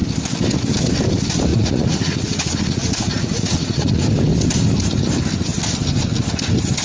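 Open-flywheel engine of an antique Jacobson friction-drive tractor running steadily, a rapid, even pulsing beat with mechanical clatter and one sharp click about two and a half seconds in.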